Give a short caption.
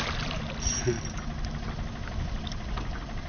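A boat's outboard motor idles with a steady low hum.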